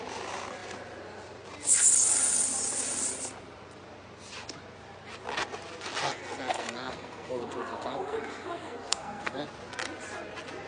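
Red five-inch round latex balloon: a loud rush of hissing air at its neck about one and a half seconds in, lasting over a second. After that, squeaks and rubbing of the latex as the balloon is handled, tied and twisted, with a few sharp clicks near the end.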